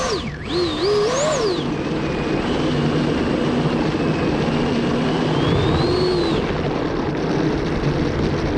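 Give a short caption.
Electric ducted fan of an Avanti V3 RC jet, heard close up from on board: a few short wavering throttle blips early on.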